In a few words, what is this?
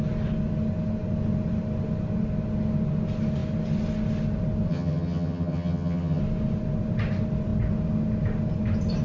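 tram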